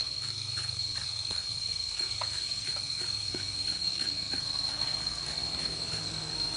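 A knife chopping green onions on a cutting board in quick, even strokes, about three to four a second, over a steady high insect drone.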